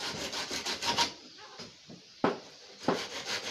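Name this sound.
hand saw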